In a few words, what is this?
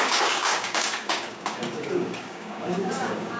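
applause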